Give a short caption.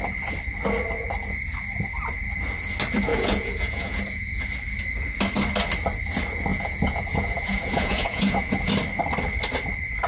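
Rottweiler mother licking her newborn puppy: irregular wet licks and smacks, with clusters of sharper clicks, over a steady high-pitched whine.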